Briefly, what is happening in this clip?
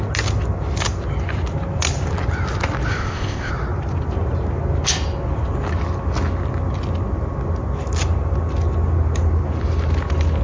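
Sparse clicks and knocks of gear and food being handled during meal prep.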